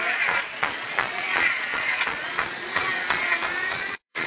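Water pouring and splashing from a long row of stone-wall spouts, the 108 spouts of Muktinath, onto a drain grating. Irregular sharp knocks sound through it two or three times a second.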